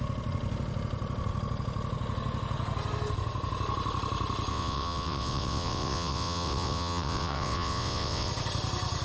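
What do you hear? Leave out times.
Small tractor engine running steadily.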